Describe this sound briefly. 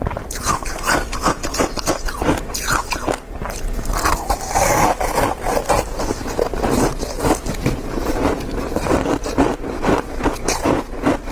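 Close-miked biting and chewing of compacted shaved ice dipped in passion fruit juice: a dense, unbroken run of crisp crunches.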